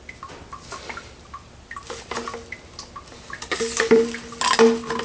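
PVC drain pipe and fittings being handled and fitted together: light plastic clicks and taps, then a few sharper knocks around four seconds in. A steady low tone enters about two seconds in.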